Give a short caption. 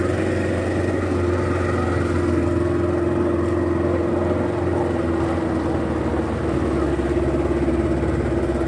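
A motor dive boat's engine running at a steady drone while the boat is underway, with a constant hum above the low rumble.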